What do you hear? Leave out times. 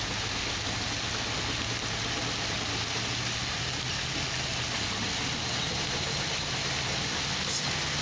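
Diesel dump truck engines running steadily at a low hum, under a steady hiss that sounds like rain.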